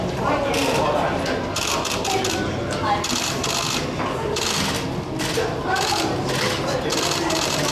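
A string of irregular, sharp hand slaps from a run of high-fives, over a babble of voices in a busy corridor.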